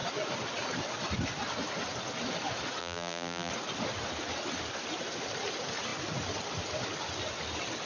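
River water rushing steadily through a narrow rock channel, spilling over boulders in small cascades.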